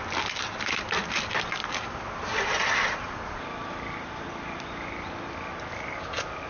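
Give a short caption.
Aluminium foil crinkling as it is peeled back from a baked pizza.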